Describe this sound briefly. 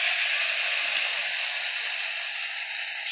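Batter-coated mushroom pieces deep-frying in hot oil in a steel kadai: a steady sizzling hiss full of crackling pops.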